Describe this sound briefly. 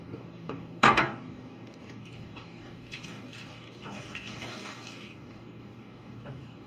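Clattering and knocks as a can and utensils are handled.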